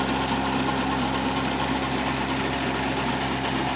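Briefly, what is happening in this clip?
Kubota A211N compact tractor's small three-cylinder diesel engine running steadily under load while driving a rotary tiller through the soil.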